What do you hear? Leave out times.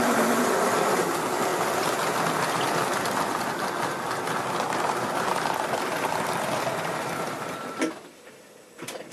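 Model railway diesel locomotive running past, its small electric motor whirring and its wheels rattling and ticking along the track as it hauls a rake of coaches. The sound swells and dips as the train moves nearer and farther on the layout.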